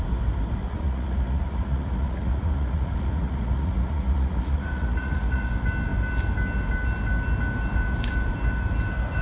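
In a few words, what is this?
train horn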